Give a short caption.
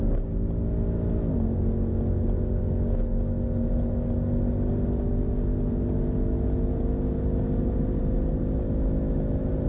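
V8 engine of a 450 hp muscle car accelerating at full throttle from about 60 to 245 km/h. Its pitch rises through each gear and drops sharply at five upshifts.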